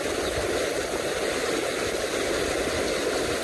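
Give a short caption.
Shallow, fast-flowing river rushing steadily.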